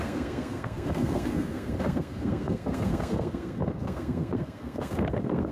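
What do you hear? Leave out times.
Double-stack intermodal container cars rolling past: a steady rumble of steel wheels on rail with irregular clicks and knocks from the trucks.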